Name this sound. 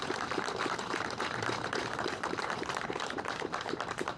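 applause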